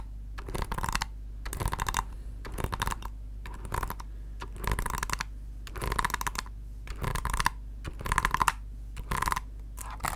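Bursts of rapid clicking or tapping, like fingers on keys or a hard surface, about one half-second flurry each second.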